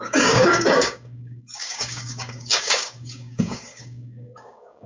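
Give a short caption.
Hands handling and opening cardboard hockey card boxes and their packs: scattered rustles and clicks.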